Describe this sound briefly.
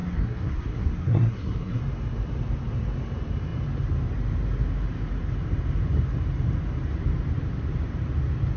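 Steady low rumble of a car's engine and tyres on a snow-covered road, heard from inside the cabin at low speed. A few brief louder bumps stand out.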